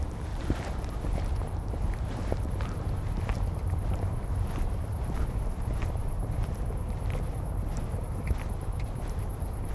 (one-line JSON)
{"title": "Berlin Buch, Pankeplatz - walking direction S-Bahn station", "date": "2021-09-05 19:50:00", "description": "Berlin Buch, Pankeplatz, bridge over almost silent river Panke, walking direction S-Bahn station on a Sunday evening in early September\n(Sony PCM D50, Primo EM272)", "latitude": "52.63", "longitude": "13.49", "altitude": "52", "timezone": "Europe/Berlin"}